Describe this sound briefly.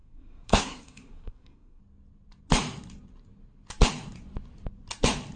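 Gamo PR-725 CO2 pellet revolver firing .177 pellets.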